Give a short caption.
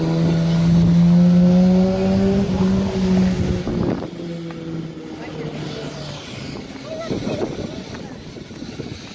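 Street traffic.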